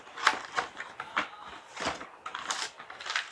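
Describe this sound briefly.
A cardboard product box and its plastic wrapping being handled and opened: a string of sharp rustles and taps.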